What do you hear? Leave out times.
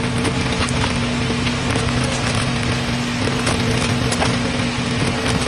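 Light rustling and small ticks of a cardboard box and plastic-wrapped items being handled and lifted out, over a steady low hum.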